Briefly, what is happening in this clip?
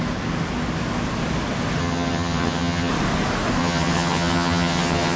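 Boat engines running as police and fire rescue launches move off on the river, a low hum under a steady rushing noise of wash and wind.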